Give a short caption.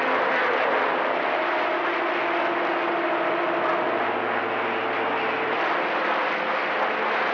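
CB radio receiver on channel 28 picking up skip between transmissions.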